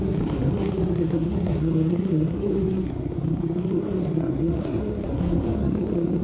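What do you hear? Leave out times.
Small ATV (quad bike) engine running while riding, its pitch rising and falling with the throttle.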